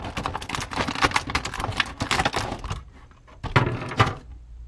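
Clear plastic blister packaging crackling and crinkling as hands pull toy figures out of it: a dense run of crackles for about three seconds, then two short bursts about a second later.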